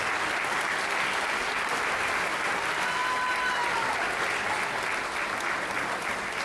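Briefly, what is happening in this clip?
Theatre audience applauding.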